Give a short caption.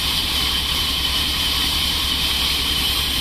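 Large sawmill band saw running steadily and cutting lengthwise through a log fed on a carriage, a steady high whine over a low motor hum.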